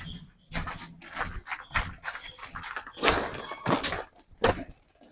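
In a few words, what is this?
footsteps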